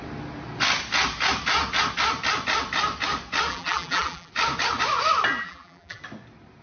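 Air impact wrench hammering in quick repeated bursts, about four a second, as it runs down the screw of a strut spring compressor on a coilover spring. Then about a second of whirring that falls in pitch before it stops.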